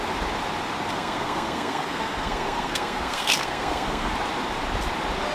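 A steady rushing noise, with one short hissing scrape about three seconds in.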